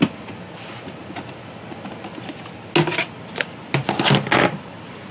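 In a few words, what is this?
knocks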